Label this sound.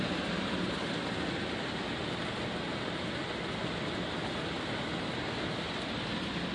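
rain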